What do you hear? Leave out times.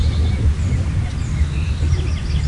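Steady low rumble from riding in a moving funicular car, with birds chirping many times in the trees alongside.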